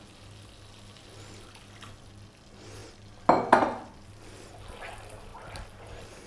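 Chicken stock splashing briefly into thick flour-and-onion gravy in a non-stick frying pan about three seconds in. A wooden spoon then stirs and scrapes through the gravy in the pan.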